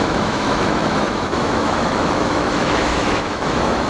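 Wind rushing over the microphone of a moving motorcycle, with the KTM RC 200's single-cylinder engine running steadily underneath.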